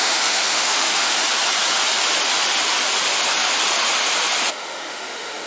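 A large waterfall in heavy flow, swollen by rain, making a loud, steady rushing roar. Near the end it cuts off suddenly, leaving a much quieter, steady hiss.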